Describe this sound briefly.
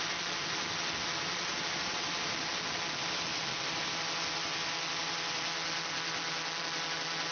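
Multirotor drone's motors and propellers humming steadily, a constant electric whine with many layered tones over airy hiss.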